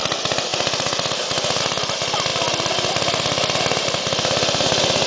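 A go-kart's small engine running under throttle with a rapid, even pulsing beat. It is a little fainter about half a second in and grows louder again toward the end as the kart drives off and comes back.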